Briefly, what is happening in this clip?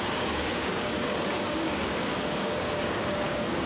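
EP1M electric locomotive and its passenger coaches rolling past on arrival at a station.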